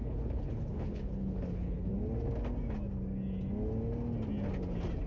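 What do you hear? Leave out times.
Rally car's engine heard from inside the cabin, its pitch rising and dropping several times as it accelerates and shifts gear along a gravel stage. Tyres rumble on the gravel, with a few sharp clicks.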